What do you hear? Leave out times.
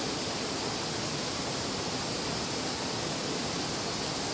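Steady loud rushing of a fast-flowing river, an even roar of water with no breaks.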